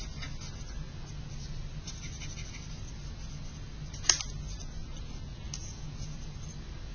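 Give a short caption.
Charcoal pencil scratching and rubbing on paper in many short strokes, over a steady low hum.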